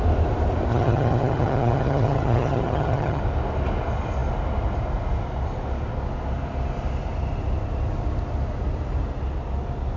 berlin, sonnenallee: aufgegebenes fimengelände - A100 - bauabschnitt 16 / federal motorway 100 - construction section 16: earthworks
different excavators, bulldozers and trucks during earthwork operations on the area of the former logistics company
april 16, 2015